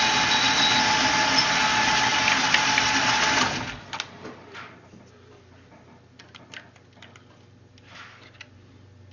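Metal lathe running with a steady whine while the tool takes a light cut on a brass blank, then shut off so the sound stops abruptly about three seconds in. A few light clicks and taps follow.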